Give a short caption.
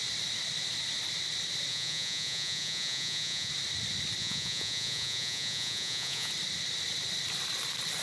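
Steady high-pitched drone of insects calling in the forest.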